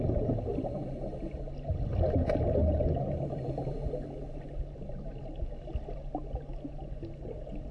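Muffled sloshing and gurgling water noise, with a low hum underneath and almost nothing in the upper range.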